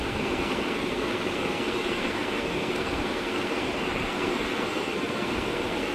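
Steady background noise: an even hiss with low rumble and a faint steady hum, no distinct events.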